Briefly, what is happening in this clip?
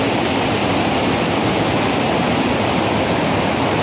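Small waterfall spilling over a stone ledge into a rocky mountain stream: a steady, unbroken rush of falling and splashing water.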